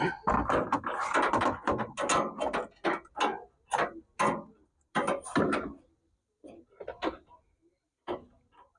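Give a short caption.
Irregular knocks, clicks and clattering from hands handling a water dispenser's metal frame, tubing and pump fittings.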